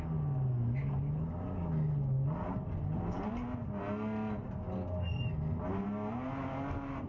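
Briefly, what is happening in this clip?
BMW E36 325i's straight-six engine at racing revs, heard from inside the rally car's cabin. The note climbs steadily through the gears with short dips at each shift.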